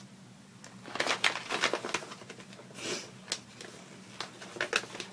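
Plastic snack pouch crinkling as it is handled, in several short crackles between about one and five seconds in.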